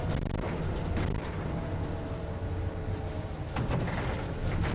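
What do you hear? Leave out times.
Cabin noise of a LiAZ-5292.65-03 city bus on the move: a steady low engine and road rumble, with several knocks and rattles from the body as it goes over bumps.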